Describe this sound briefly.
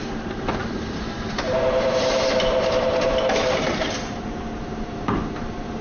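Push-button desk telephones.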